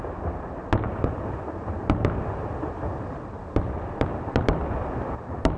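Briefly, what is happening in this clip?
Aerial firework shells bursting in a display.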